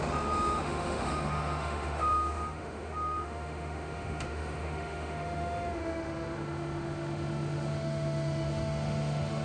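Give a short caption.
Cat mini excavator's diesel engine running with a steady hydraulic whine that shifts pitch as the arm works.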